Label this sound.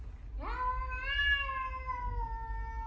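cat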